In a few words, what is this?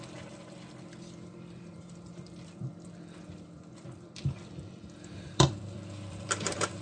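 simmering pot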